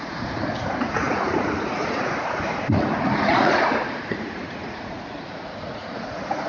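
Shallow sea waves washing up the sand and draining back, swelling twice. A brief low thump about two and a half seconds in is the loudest moment.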